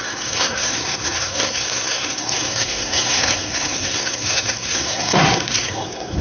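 Plastic bubble wrap crinkling and rustling as it is unwrapped by hand, with two sharper, louder crackles or handling knocks near the end.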